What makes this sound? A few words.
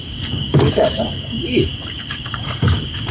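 insects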